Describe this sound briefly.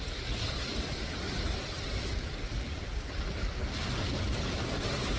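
Sea surf washing over a rocky shore, with wind rumbling on the microphone.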